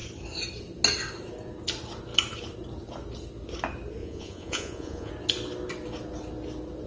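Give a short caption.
Metal fork clinking and scraping against a ceramic plate while picking up pasta, about a dozen sharp clicks spread irregularly, with quiet chewing between them.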